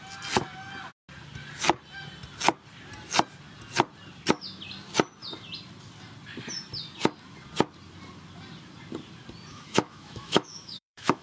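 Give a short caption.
Cleaver chopping carrots and a peeled root on a thick wooden chopping board.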